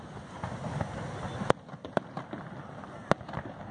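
Fireworks display: aerial shells bursting in a run of about four sharp bangs, the loudest a little under two seconds in, over a continuous low rumble and crackle of further firings.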